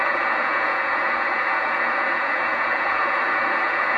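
Kenwood 2-metre FM transceiver putting out steady loud hiss: receiver static once the International Space Station's voice downlink has faded out and the signal is lost.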